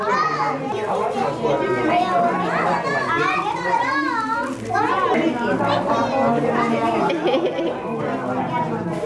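A group of young children talking and calling out over one another in high, excited voices, with no break.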